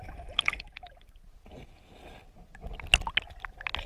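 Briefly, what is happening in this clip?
River water heard underwater.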